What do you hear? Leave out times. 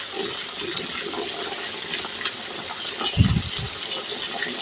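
Rain falling, with rainwater pouring off a roof edge in streams and splashing onto the wet ground: a steady, even hiss.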